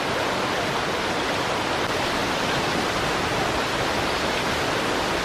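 Steady, even hiss of outdoor background noise, with no bird calls or other distinct sounds.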